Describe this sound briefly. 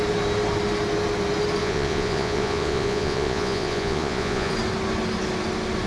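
Bus running along the road, heard from inside the passenger saloon: a steady engine hum with a constant whine that sinks slightly in pitch over the stretch.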